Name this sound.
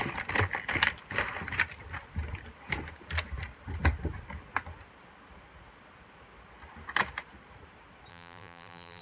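footsteps, bird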